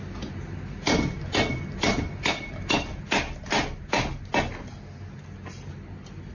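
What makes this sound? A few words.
mallet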